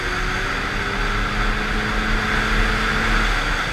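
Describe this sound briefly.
Snowmobile running along a groomed trail.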